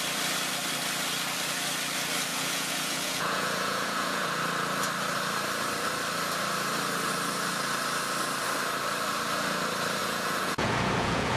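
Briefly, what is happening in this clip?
High-pressure washer jet spraying water onto the metal floor of a CH-53E helicopter's cargo cabin: a steady, loud hiss over the even drone of the washer's motor.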